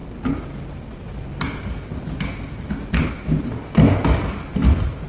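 Cable being worked through a cut-out in drywall: a string of separate light taps and clicks, with a louder knock about three and a half seconds in.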